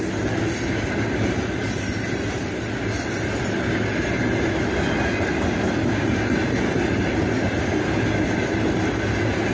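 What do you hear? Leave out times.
Heavily loaded freight train of open gondola wagons rolling past close by: a steady rumble and clatter of the wagons' wheels running over the rails.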